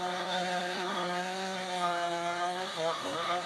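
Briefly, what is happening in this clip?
Two-stroke chainsaw revving up to full speed and held there.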